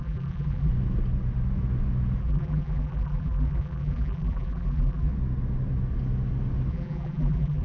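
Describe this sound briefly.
Volkswagen Golf Mk4 GTI's 1.8-litre turbocharged four-cylinder engine and exhaust, heard from inside the cabin while driving.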